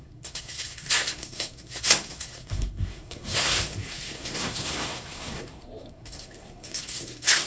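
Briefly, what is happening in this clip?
Foil trading-card pack wrappers crinkling and tearing as packs are ripped open and cards are handled, in a long run of short, irregular crinkly bursts. A few soft knocks come from card stacks set down on the table.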